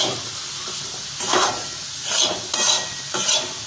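A metal spatula scraping and stirring ghee-roasted finger millet (ragi) flour in a metal kadhai, in about six short strokes, over a steady low sizzle of the hot ghee.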